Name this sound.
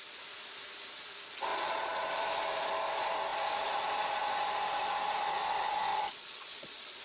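airbrush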